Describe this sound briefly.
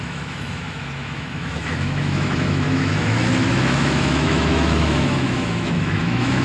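Two-ton diesel truck engine heard from inside the cab, running steadily.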